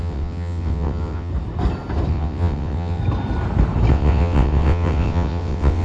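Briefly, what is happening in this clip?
Hiroden 700-series streetcar rolling past, its wheels clacking over rail joints and the crossing, over a steady low running hum.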